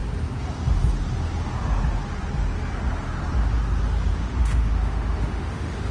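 Dodge Charger widebody's V8 engine idling, a low uneven rumble, with one brief click a little before the end.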